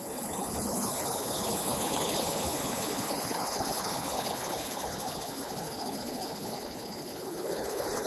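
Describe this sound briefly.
Small-scale live steam model locomotive and its train running past on outdoor track.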